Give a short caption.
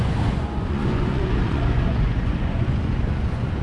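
Street traffic: engines of passing motorcycles and vehicles.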